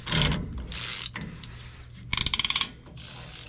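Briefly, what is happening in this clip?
Ratchet wrench with a spindle nut socket clicking as it tightens the rear axle spindle nut.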